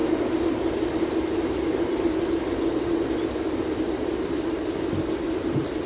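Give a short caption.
Boeing 747-8F taxiing, its four GEnx-2B turbofans at taxi idle giving a steady jet drone that slowly fades as the aircraft moves away.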